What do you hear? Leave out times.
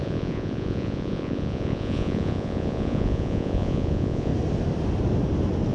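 Ocean surf crashing and washing through the rocks of a rocky shoreline, swelling and easing as the waves roll in. Wind buffets the microphone.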